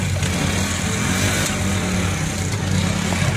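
Small motorcycle engine running steadily, starting abruptly at the beginning with a loud hiss over a low steady drone.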